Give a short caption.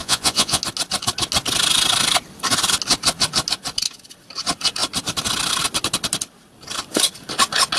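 A hand file rasping back and forth on a small piece of thin brass sheet clamped in a bench vice, in fast, even strokes broken by a few short pauses.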